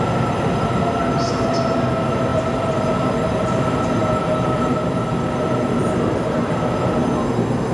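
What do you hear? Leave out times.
Taiwan Railway electric multiple-unit train rolling slowly along the platform: a steady rumble of wheels and running gear.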